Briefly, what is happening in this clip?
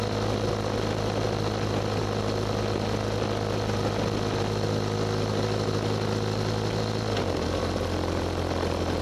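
Motorcycle engine running at road speed, with wind rushing past.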